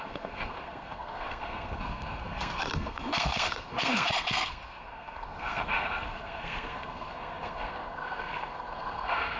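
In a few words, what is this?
footsteps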